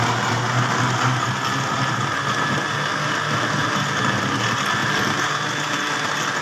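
Electric blender motor running steadily at speed, blending yogurt, milk, ice and sugar into lassi. The sound is loud and even, with a low motor hum under the churning.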